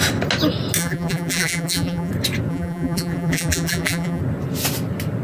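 Metal spoon clinking and scraping against a ceramic bowl as sauce is scooped out, a scattered series of sharp clicks, over a steady low hum.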